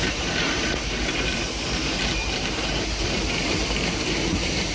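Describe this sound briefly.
Steady low rumble of a moving vehicle heard from its open top deck, with wind buffeting the microphone and faint passenger voices.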